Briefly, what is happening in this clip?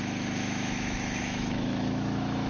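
Small petrol engine of a portable fire pump running steadily under load, pumping water through a yellow inch-and-a-half fire hose.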